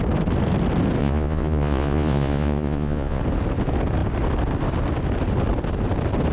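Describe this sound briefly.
Loud, steady rush of freefall wind buffeting the camera's microphone during a tandem skydive.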